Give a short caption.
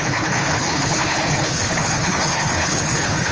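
Passenger train passing close by at speed: a continuous rumble and rattle of wheels on the rails.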